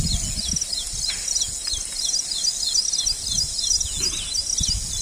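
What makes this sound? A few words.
bird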